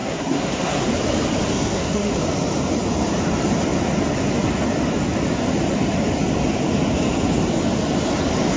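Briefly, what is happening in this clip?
Pacific Ocean surf breaking and washing up a sandy beach.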